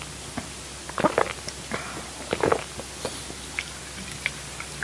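Close-up swallowing: a string of short, separate gulps as sparkling water is drunk straight from a plastic bottle.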